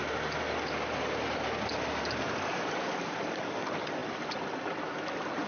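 Water lapping and splashing around a small boat, with a low steady hum underneath that stops about two seconds in. A brief louder knock or splash comes near the end.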